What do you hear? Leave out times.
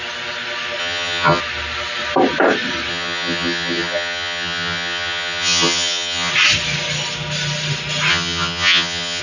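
Hammer striking a wood chisel to chop into a wooden table leg.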